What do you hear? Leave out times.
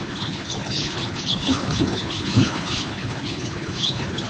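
A roomful of caged zebra finches calling: many short, high chirps overlapping without a break, with wings fluttering in the cages.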